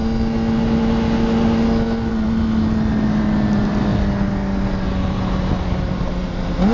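2009 Honda CBR600RR's inline-four engine running at steady cruising revs, with wind rush on the helmet's chin-mounted mic. The engine note sags slowly from about two seconds in, then the revs rise sharply near the end.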